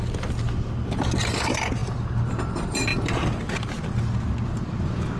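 Rummaging through a dumpster: rustling and clattering of boxes and rubbish being moved, with a few light clinks about three seconds in, over a steady low hum.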